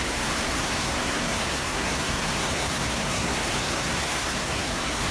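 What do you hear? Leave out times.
Fast, muddy floodwater rushing and churning past a road edge, a loud, steady, unbroken rush of water.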